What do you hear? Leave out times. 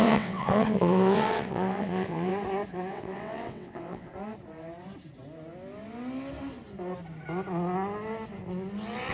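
Drift car's engine revving hard, its pitch swooping up and down with throttle and rev-limiter stabs, over the squeal of tyres sliding sideways.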